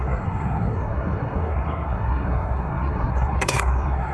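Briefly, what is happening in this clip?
Outdoor ambience with a steady low rumble and faint bird chirps.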